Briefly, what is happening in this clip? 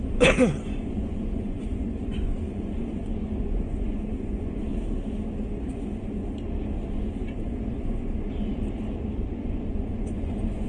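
Train running at speed across a truss bridge, a steady low rumble of wheels on rails.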